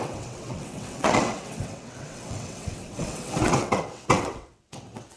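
Hard plastic wheels of a toddler's ride-on toy dog rolling and rattling over a hardwood floor, with a few louder knocks and bumps.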